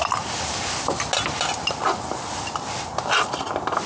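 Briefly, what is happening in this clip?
Irregular light clicks, taps and clatters of camp cookware and utensils being handled.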